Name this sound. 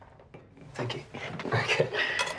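tableware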